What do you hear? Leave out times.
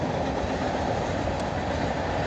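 Freight train rolling past, a steady rumble and clatter of its wheels on the rails.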